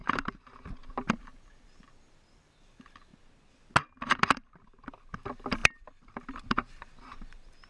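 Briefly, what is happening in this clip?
Handling and movement noise from a player moving quickly over a leaf-strewn forest floor: irregular footsteps, rustling and scraping, with many sharp knocks and clicks scattered throughout.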